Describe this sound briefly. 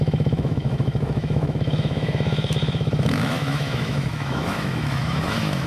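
Dirt bike engines being ridden hard over rough ground.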